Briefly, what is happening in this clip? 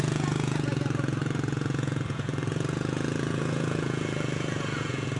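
Small motor-scooter engines running steadily at low revs close by, with one scooter creeping past at walking pace.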